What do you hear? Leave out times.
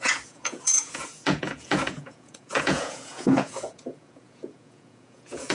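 Plastic retaining clips of a Lenovo Ideapad 330's bottom cover clicking and snapping loose as a nylon pry tool is worked along the case seam.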